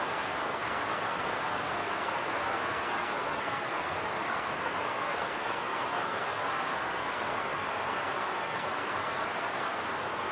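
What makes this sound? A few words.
rain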